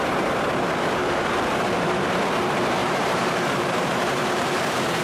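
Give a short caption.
EH500 electric locomotive hauling a container freight train of Koki flat wagons past on the adjacent track, with a steady loud rumble of wheels on rail. A steady hum sounds while the locomotive and first wagons pass.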